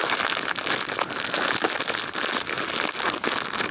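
Plastic zip-top bag crinkling as hands knead bannock dough of flour and water inside it: irregular crackles, a few of them louder.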